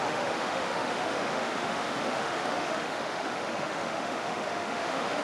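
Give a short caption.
Whitewater of a low, rocky river waterfall and its rapids rushing steadily, a constant full-bodied wash of water noise.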